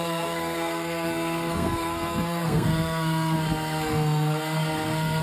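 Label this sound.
chainsaw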